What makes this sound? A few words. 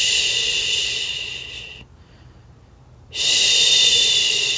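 shushing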